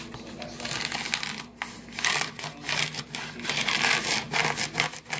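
A tortoise biting and chewing banana: an irregular run of short, crackly bites and mouth noises.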